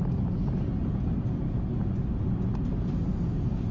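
Steady low rumble of a car driving at highway speed, heard from inside the cabin: tyre, engine and wind noise.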